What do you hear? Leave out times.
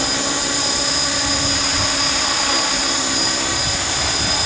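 450-size radio-controlled helicopter in flight: the steady high-pitched whine of its electric motor and gears, with the rotor running.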